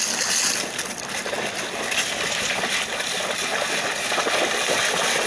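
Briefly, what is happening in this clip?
Golden retrievers splashing and sloshing as they wade and run through shallow river water.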